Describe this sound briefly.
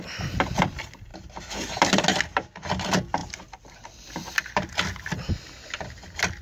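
Mercedes-Benz W210 seat belt retractor and tensioner assembly being worked loose and pulled out of the B-pillar: irregular knocks, clicks and scrapes of the metal unit and belt against the pillar and its wiring.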